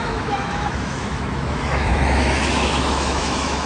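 Road traffic on a wet road: a vehicle going by, its engine rumble and tyre hiss swelling about two to three seconds in.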